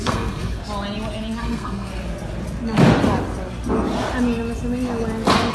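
Voices talking in the background, with one sharp thump about two and a half seconds in and another knock shortly before the end.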